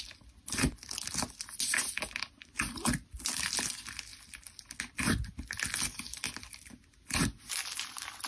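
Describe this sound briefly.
Clear foam-bead slime (floam) being pressed and squeezed by fingers, the beads giving irregular crunchy crackling with occasional sharper pops.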